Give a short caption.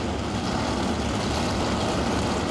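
Engines of two 1960s drag cars, a Plymouth and a Ford, running loud and blipping the throttle at the starting line.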